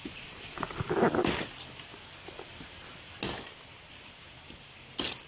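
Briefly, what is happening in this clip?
About four sharp knocks or snaps.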